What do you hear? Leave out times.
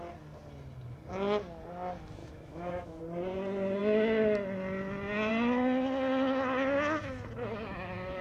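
Historic rally car engines at full throttle on a gravel stage.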